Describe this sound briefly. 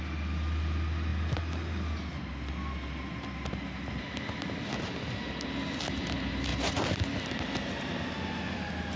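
Front-loader garbage truck with a Curotto-Can arm, its diesel engine running as it drives up, with a whine that slowly shifts in pitch. Sharp knocks and clanks come through now and then.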